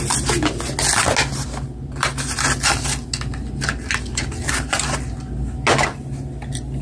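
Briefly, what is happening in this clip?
A Hot Wheels blister pack being torn open.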